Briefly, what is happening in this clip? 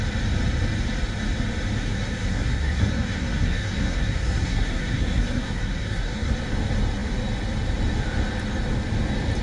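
Car driving at motorway speed: a steady rumble of tyre, wind and engine noise.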